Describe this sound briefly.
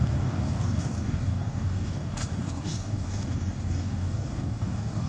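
A road vehicle passing close by.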